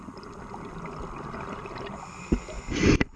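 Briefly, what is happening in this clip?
Underwater ambience picked up through an action camera's waterproof housing.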